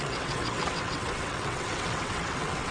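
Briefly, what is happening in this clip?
A motor running steadily with an even hum, and a few dull low knocks.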